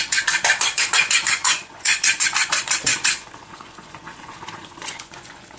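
A metal utensil beating egg in a ceramic bowl: rapid clinking strokes, about eight a second, in two runs with a short break about one and a half seconds in, stopping about three seconds in.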